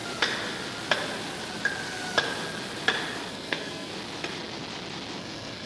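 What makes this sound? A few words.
hammer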